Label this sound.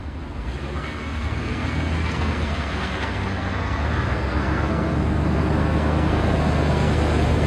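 vehicle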